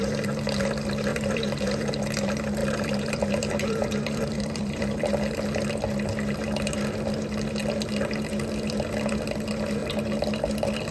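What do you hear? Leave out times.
Single-serve coffee maker brewing into a glass mason jar: its pump hums steadily while coffee streams and drips into the filling jar.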